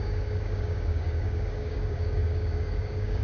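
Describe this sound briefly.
Reading & Northern freight train rolling by close at hand: a loud, steady low rumble of locomotive and cars on the rails.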